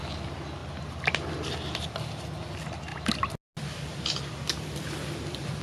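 Water bubbling in a wok over a wood fire, a steady hiss, with a few short taps and clicks as peeled bamboo shoots are handled; the sound cuts out for a moment about three and a half seconds in.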